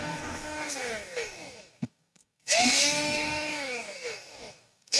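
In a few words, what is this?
electric motor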